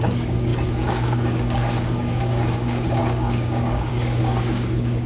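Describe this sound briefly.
A steady low mechanical hum throughout, with a spoon lightly scraping and clicking as it stirs a sugar-and-water glaze heating toward the boil in a stainless skillet.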